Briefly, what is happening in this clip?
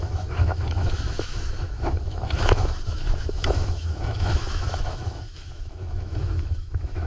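Skis carving and scraping down a steep snow slope, the scrape rising and falling in loudness, with steady wind buffeting the action camera's microphone.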